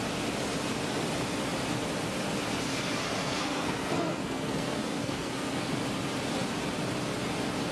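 Steady rushing noise of industrial machinery running, with a faint steady hum beneath it and a brief break near the end.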